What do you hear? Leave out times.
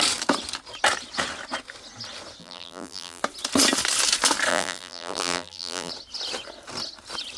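Steel shovels scraping and biting into stony soil, and dirt and rocks being tipped into a steel wheelbarrow, with stones clattering on its tray.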